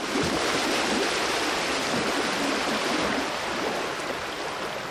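Steady rushing sound of running water, like a flowing stream, starting abruptly.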